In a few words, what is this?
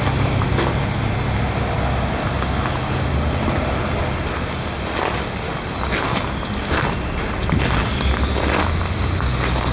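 engine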